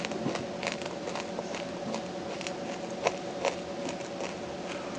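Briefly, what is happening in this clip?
Close-up chewing of dry lumps of clay.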